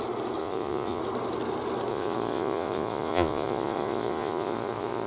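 Chicken, vegetables and sauce sizzling steadily in a heavy cast-iron skillet on an induction cooktop running at high power, hot enough that the cook wants it turned down. A single sharp click sounds about three and a half seconds in.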